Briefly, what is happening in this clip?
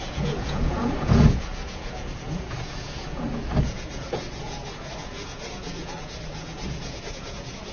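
Colored pencil shading on a coloring-book page: a faint, steady scratching of pencil lead rubbing on paper.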